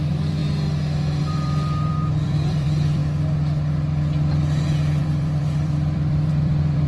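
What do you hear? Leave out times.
Engine of tree-removal machinery running steadily at constant speed, a heavy low hum that does not change.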